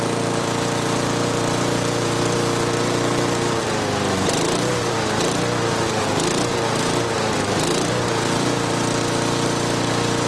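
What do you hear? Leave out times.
A 6 hp Briggs & Stratton single-cylinder mower engine is running with its speed brought up slowly from low.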